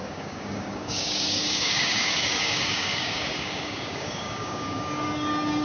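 RER B double-deck electric commuter train moving alongside an underground platform, with a steady rumble. About a second in, a loud hiss of air starts suddenly and carries on, and near the end a steady electric whine from the traction motors joins it.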